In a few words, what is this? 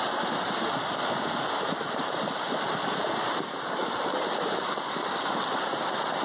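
rain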